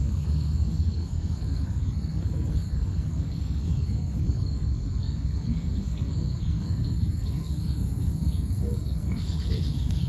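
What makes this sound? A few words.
pig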